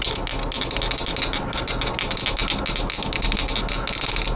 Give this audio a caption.
Sound effects > Objects / House appliances
GAMEMisc-Blue Snowball Microphone, CU Dice, Shake, In Hand Nicholas Judy TDC
Dice being shaken in hand.
shake, foley, Blue-Snowball